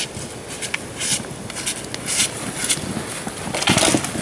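Footsteps crunching in snow with small twig snaps as a person carries a dead branch, then about four seconds in a loud crack and thud as the dead branch hits the snowy ground.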